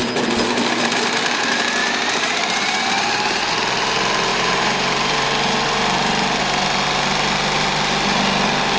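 Cordless drill on the flywheel nut spinning over a push mower's small engine, a steady mechanical whir with a faint tone rising about one and a half seconds in. The engine had seized with honey used as its oil, and its valves are stuck open.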